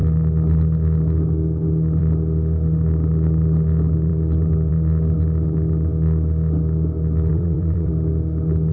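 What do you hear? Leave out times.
Small fishing boat's engine running steadily, close to the microphone, with an even low drone and no change in speed.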